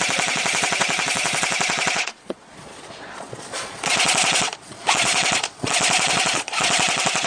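M4-style airsoft rifle firing on full auto: one long rapid burst of about two and a half seconds, a short pause, then four shorter bursts in quick succession.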